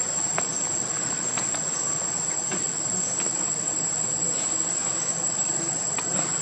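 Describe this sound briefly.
Steady high-pitched drone of a forest insect chorus.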